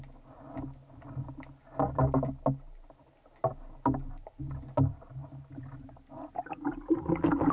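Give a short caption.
Underwater sounds of spearfishing.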